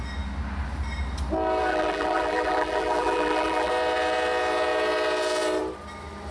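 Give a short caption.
CSX diesel locomotive horn sounding at a grade crossing.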